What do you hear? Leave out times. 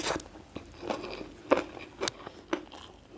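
Close-miked eating sounds: irregular crisp crunching bites and chewing of raw vegetables with rice and sambal-covered fried egg.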